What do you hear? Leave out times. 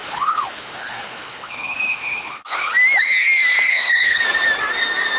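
Water rushing and splashing down a mat-racing water slide as riders on foam mats go down.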